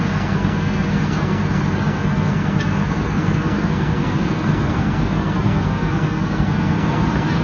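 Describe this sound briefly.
Rice combine harvester's engine running steadily under load while cutting rice, growing slightly louder over the stretch.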